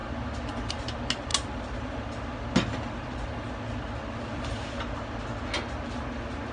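A few short clicks and knocks of kitchenware being handled on a stainless steel counter, the loudest about three seconds in as a ceramic bowl is set down, then a lighter knock near the end as the saucepan is lifted. A low steady hum runs underneath.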